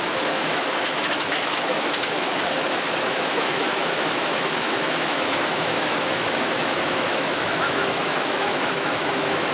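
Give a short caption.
Waterfall rushing: a steady, loud wash of falling water.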